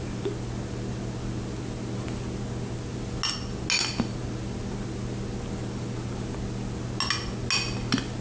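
Large metal serving spoon clinking against a glass pasta-sauce jar while scooping sauce out: a few light clinks, then a second group of about four clinks near the end.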